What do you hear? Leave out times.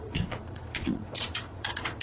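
Computer keyboard keys clicking as a single word is typed: a quick, uneven run of keystrokes with short pauses between groups.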